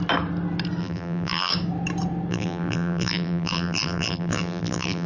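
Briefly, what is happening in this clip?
Light clinks and taps of a utensil against a glass bowl as mashed boiled pumpkin is scraped out into a serving bowl.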